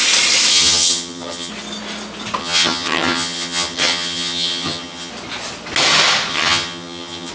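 Kitchen tap running into a stainless steel sink while hands are washed; the water stops about half a second in. Several short sharp knocks and brief rustling bursts follow.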